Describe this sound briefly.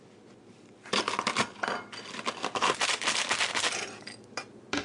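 Chef's knife chopping candy bars and brownie bites on a cutting board: sharp separate knocks.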